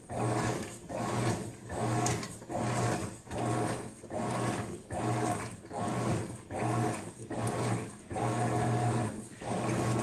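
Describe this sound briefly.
Maytag MVWX655DW1 top-load washer agitating a load of dish towels in deep, sudsy water during the wash cycle.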